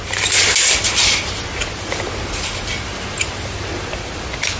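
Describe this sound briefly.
Scattered crunches, scrapes and sharp clicks of soil and grit being worked at the base of a freshly set wooden post.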